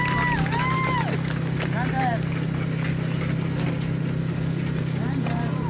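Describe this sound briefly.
Hoofbeats of a pair of carriage horses trotting on grass, under a steady low hum.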